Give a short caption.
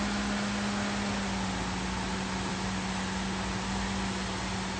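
Excavator engine running at a steady drone that shifts slightly in pitch now and then as it works.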